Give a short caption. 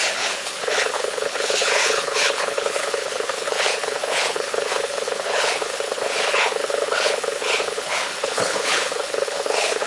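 Felt-tip marker squeaking and scratching on paper as letters are written out. It is a faint, rasping buzz broken by short pauses between strokes.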